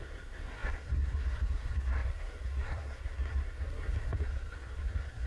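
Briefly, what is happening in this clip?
Uneven low rumble of wind buffeting the microphone, with a faint wavering electric motor whine and a few sharp clicks.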